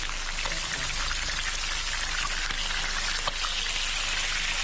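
Mojarras (tilapia) frying in hot oil: a steady crackling sizzle with a few sharper pops.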